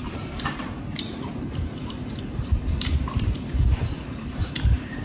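Close-up chewing and biting of food: irregular crunchy clicks and soft low thumps.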